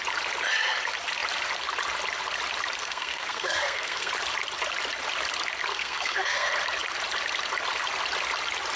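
Running water trickling and splashing steadily, with a few brief louder swells: about a second in, near the middle, and about two-thirds through.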